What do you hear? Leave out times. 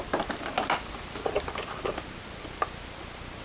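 Hands handling plastic packaging: clear plastic wrapping crinkling and rustling, with scattered clicks and knocks as parts are lifted out of a moulded plastic tray.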